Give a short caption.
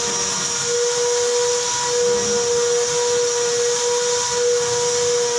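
Steady machine hum with one constant mid-pitched tone over a high hiss, from something running in the workshop.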